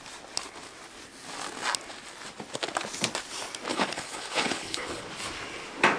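Irregular footsteps with the rustle and knock of clothing and gear.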